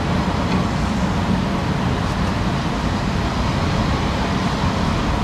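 Steady rumble of distant city traffic, with a faint hum running through it.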